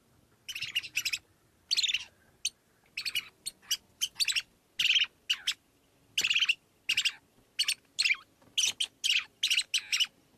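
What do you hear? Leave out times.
Mouse squeaking.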